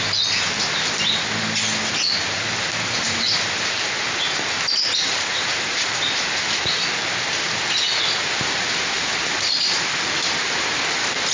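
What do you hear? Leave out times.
Steady rain falling on a paved courtyard.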